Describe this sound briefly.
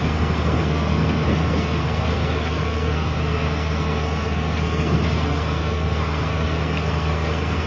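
Steady low drone of a Watermaster amphibious dredger's engine running.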